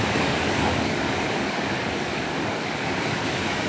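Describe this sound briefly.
Caribbean Sea surf breaking on the shore: a steady wash of waves that swells a little now and then.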